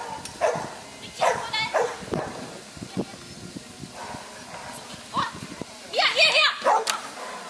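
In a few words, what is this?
dog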